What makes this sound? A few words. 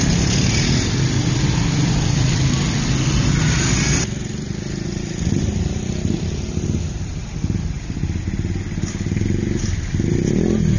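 freight train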